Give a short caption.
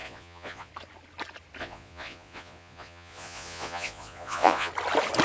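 A dog swimming in a pond, paddling with small splashes and drips.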